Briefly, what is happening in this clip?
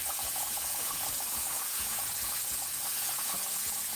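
Kitchen tap running steadily into a bowl in a stainless-steel sink, with hands swishing and rubbing chopped cabbage leaves under the stream.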